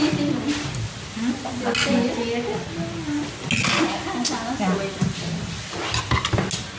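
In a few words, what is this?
forks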